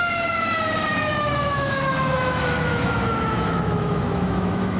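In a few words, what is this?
siren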